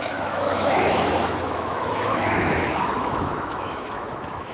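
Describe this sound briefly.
A vehicle passing on a wet road.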